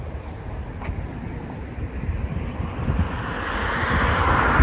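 Wind buffeting the microphone outdoors, with the rushing noise of a vehicle growing louder over the last two seconds as it approaches.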